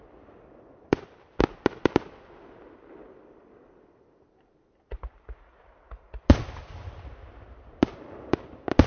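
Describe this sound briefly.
Aerial firework shells bursting overhead: sharp bangs in quick clusters, each group trailing into a rolling echo.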